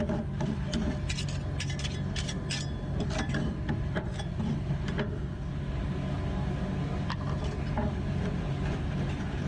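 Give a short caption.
Metal spatulas scraping and clicking against the frozen metal plate of a rolled-ice-cream stall as the mix is spread thin and scraped up into rolls.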